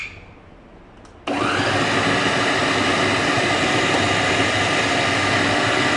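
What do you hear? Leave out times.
Two short plastic squeaks as the pusher is pressed into the feed tube.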